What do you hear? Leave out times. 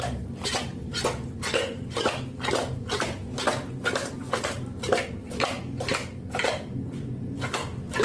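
Raw country chicken being tossed and mixed by hand in an aluminium pot with spice powders.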